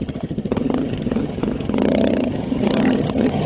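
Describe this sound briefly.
Dirt bike engine running under way, its revs rising and falling repeatedly while riding a rough trail, with frequent knocks and rattles from the bike over rocky ground.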